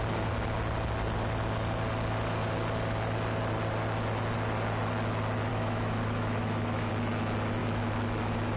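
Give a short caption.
Ultralight trike engine running steadily in flight, with wind rushing over the microphone.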